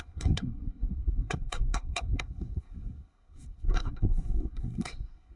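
A metal spoon clinking against the side of a coffee cup while stirring: a few light clinks at first, then a quick run of about five between one and two seconds in, and scattered ones later. Underneath is a loud, uneven low rumbling noise.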